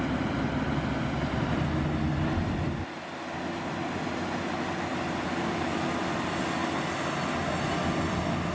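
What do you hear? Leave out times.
Maxxi Bimo 102 combine harvester running while harvesting rice: a loud, steady drone of engine and threshing machinery with several held tones.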